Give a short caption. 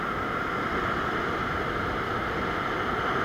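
Ocean swell breaking and washing over the rocks in a steady rushing noise.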